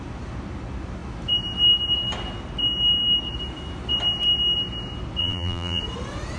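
Cat 2ET4000 electric forklift maneuvering: its reversing alarm gives four steady high-pitched beeps of uneven length. Near the end the whine of its electric motor rises in pitch as it speeds up.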